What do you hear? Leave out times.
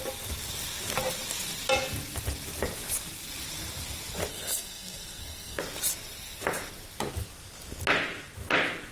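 Chef's knife slicing through a fresh pineapple's rind and flesh onto a cutting board: irregular crunchy cuts and scrapes.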